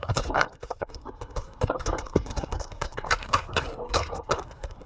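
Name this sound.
chicken pecking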